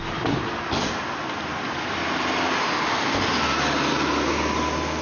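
Car sounds: two sharp clicks about half a second in, then the noise of a car's engine and tyres that swells and holds steady.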